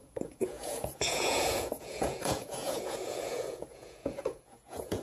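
Knife slitting the tape seals of a cardboard box, with rasping cuts and sharp clicks and scrapes of cardboard.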